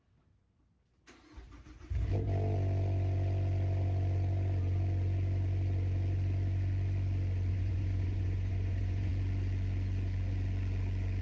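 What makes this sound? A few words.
car exhaust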